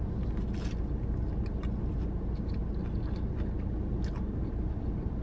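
Someone biting into and chewing a crispy tortilla Mexican pizza, a few faint crunches scattered through the chewing, over a steady low hum inside a car cabin.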